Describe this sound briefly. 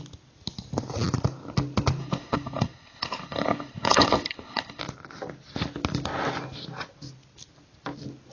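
Irregular rustling and crackling with scattered clicks, typical of a phone being handled and brushed against a curtain or window.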